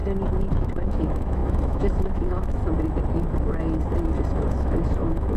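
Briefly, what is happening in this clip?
Steady low road and engine rumble inside the cab of a 2012 Ford Transit van cruising at motorway speed.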